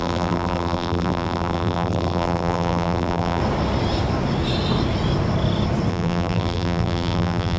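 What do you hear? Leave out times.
Insects chirping.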